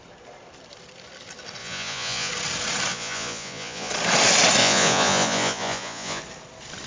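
Skis carving and scraping across packed snow as a skier turns past close by: an even hiss that builds and is loudest about four to six seconds in, then falls away.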